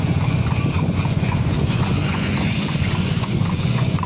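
Horse's hooves clip-clopping at a steady trot on an asphalt road as it pulls a two-wheeled cart, over a steady low drone.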